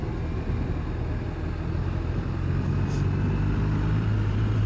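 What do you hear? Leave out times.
BMW R1250 RT's boxer-twin engine running steadily on a mountain road, heard from the bike over a rush of wind and road noise.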